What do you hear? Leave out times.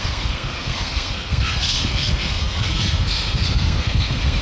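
A large flock of rose-ringed parakeets calling all at once: a dense, unbroken chatter of overlapping shrill squawks.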